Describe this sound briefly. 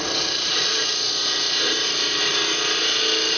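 Lathe tool cutting inside the bore of a spinning Ambrosia Maple ring blank: a steady hissing scrape, enlarging the hole to fit a stainless steel ring core.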